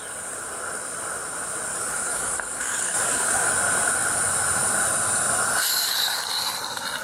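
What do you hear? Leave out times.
Roundhouse 'Dylan' garden-railway live steam locomotive running light along the track, a continuous running noise with steady high tones.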